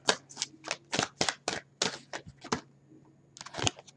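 A deck of oracle cards being shuffled by hand: a quick run of short card flicks, about five a second, that breaks off about three seconds in before a last few.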